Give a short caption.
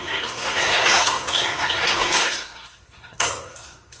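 Steel lifting chains on a shop engine hoist clinking and rattling as they are handled.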